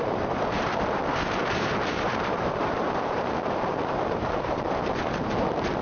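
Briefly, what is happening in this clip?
Steady, loud wind noise buffeting the microphone of an electric bike riding at speed, covering other sound.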